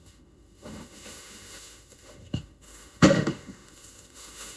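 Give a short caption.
Gloved hand kneading and squishing marinated meat in a stainless steel bowl, a wet squelching.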